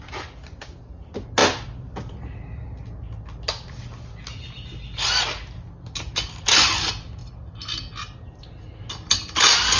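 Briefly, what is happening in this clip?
Hand tools and small parts handled on a metal workbench while valve stem seals are fitted to a 6.1 Hemi cylinder head: a string of short clinks, clacks and scrapes, a few of them sharp and loud, over a steady low hum.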